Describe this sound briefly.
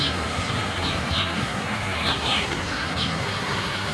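Small birds chirping outdoors: short high chirps and a few quick trills, scattered irregularly over a steady low background noise.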